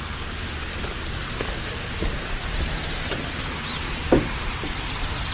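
Footsteps on a wooden plank footbridge, a scattering of soft knocks, over a steady high insect drone and a low wind rumble on the phone microphone.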